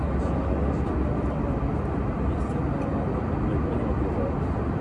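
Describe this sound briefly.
Airliner cabin noise in flight: a steady low drone of engines and airflow.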